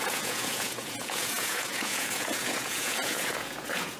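Yellow padded mailer envelope crinkling and rustling as a hand rummages in it and pulls a lighter out, with many small irregular crackles.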